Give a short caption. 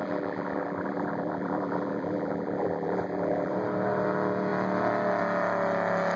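Powerboat engine running at full speed on a fly-by.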